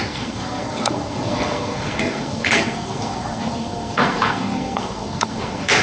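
Computer mouse buttons clicking, about six sharp, faint clicks spaced irregularly a second or so apart.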